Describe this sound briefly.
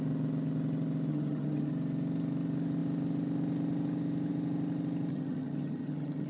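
Honda Shadow V-twin motorcycle engine running on the road.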